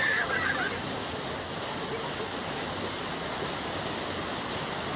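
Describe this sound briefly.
Water rushing steadily down a small stone cascade in a river-tubing channel.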